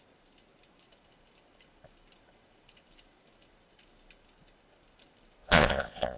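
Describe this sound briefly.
Band-powered speargun fired underwater.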